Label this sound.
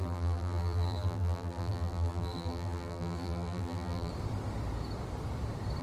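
insect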